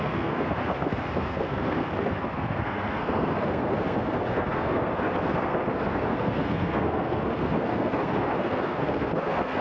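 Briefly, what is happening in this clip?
Wind buffeting the action camera's microphone over the rush and splash of water along a Laser dinghy's hull as it sails fast and planes at around 7 to 10 knots. A steady, loud rushing that rises and falls a little with gusts and waves.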